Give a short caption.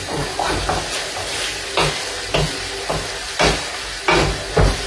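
Wooden spoon stirring fettuccine in sauce in a stainless-steel frying pan on a lit gas burner: soft, irregular knocks and scrapes against the pan over a faint sizzle as the pasta finishes cooking in its sauce.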